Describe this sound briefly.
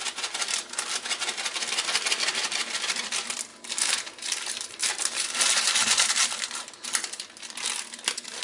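Plastic packet of grated parmesan crinkling and crackling as it is shaken and squeezed to sprinkle the cheese over dough.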